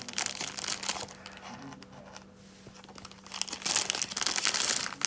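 Thin clear plastic packaging crinkling and crackling as it is handled and pulled open to free a pouch, in two spells with a quieter stretch in the middle.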